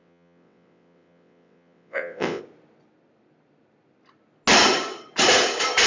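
Loaded barbell clanking twice, then dropped to the floor near the end with one loud crash followed by a few quick rebounds.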